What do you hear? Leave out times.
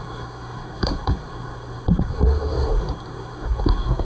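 Handling noise: irregular clicks, taps and knocks as a hand holds and shifts a smartphone right in front of the camera.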